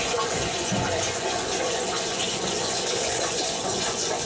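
Steady rush of water running through the house drain plumbing after a toilet flush, with no thump or knock.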